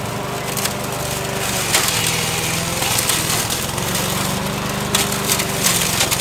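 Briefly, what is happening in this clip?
Petrol walk-behind lawn mower running under heavy load as it mulches leafy branches and overgrown weeds.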